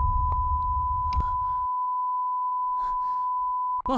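Patient monitor's flatline alarm: one continuous high beep held at a steady pitch, the sign that the patient's heart has stopped. A low rumble sits under it and stops about two seconds in.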